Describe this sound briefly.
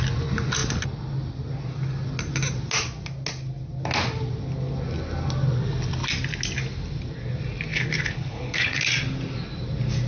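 Eggshells cracked and pulled apart by hand over a glass blender jar: a scattered series of sharp shell cracks and clicks, about nine in all.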